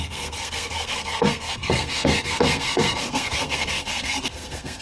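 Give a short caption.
Maroon abrasive pad scrubbed rapidly back and forth over the wooden box of an antique coffee grinder, a dense scratchy rubbing with several sharp knocks of the wood along the way.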